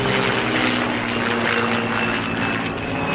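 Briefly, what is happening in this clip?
A P-51D Mustang and a P-63F Kingcobra fly by together in formation, their V-12 piston engines and propellers droning as the pitch drops with each pass.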